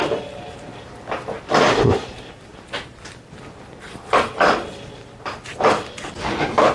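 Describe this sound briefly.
Irregular knocks and clatters of hard objects, about a dozen scattered through.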